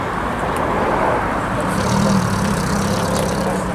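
Vintage saloon car's engine running as the car moves off slowly, its low engine note coming up about halfway through.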